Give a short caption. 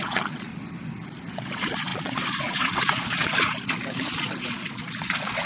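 Shallow muddy water sloshing and splashing as hands scoop and churn it, with many small irregular splashes.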